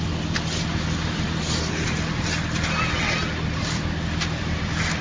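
Concrete mixer truck's engine running steadily, a low hum throughout, with scattered scrapes of rakes and shovels working wet concrete.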